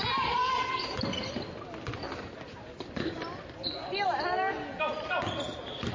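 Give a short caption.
Basketball being dribbled and bounced on a hardwood gym floor during play, with the scattered shouts and calls of players, coaches and spectators throughout.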